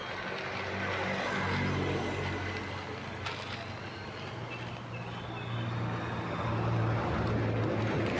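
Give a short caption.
Road traffic passing close by.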